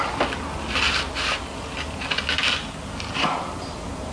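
Light clicks, taps and rubbing from handling a can of contact cement and a spreading tool on a worktable, with a quick run of small clicks about halfway through.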